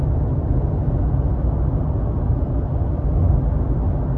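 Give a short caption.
Steady road noise inside a 2019 Subaru Crosstrek's cabin at highway speed, about 76 mph: an even, low rumble that doesn't change.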